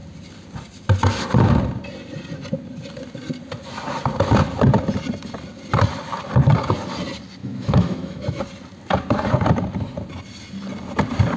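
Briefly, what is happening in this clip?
Dry pure-cement discs being snapped and crushed by hand.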